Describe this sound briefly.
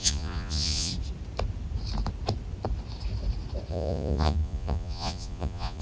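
Ballpoint pen writing on paper: faint, short scratches and ticks as the tip draws individual kanji strokes, stopping and starting irregularly.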